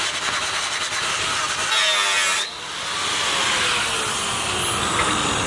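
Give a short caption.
A series of short metalworking shots.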